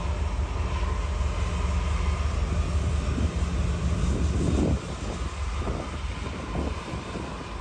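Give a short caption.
Several Norfolk Southern diesel-electric locomotives passing close by, a deep steady engine rumble with rail and wheel noise.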